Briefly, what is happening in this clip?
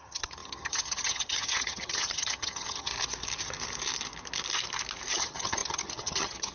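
Shiny foil wrapper of a 2017-18 Upper Deck Series One hockey card pack being torn open and crinkled by hand.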